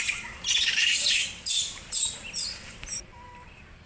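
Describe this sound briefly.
Macaque cries: a few short squeals.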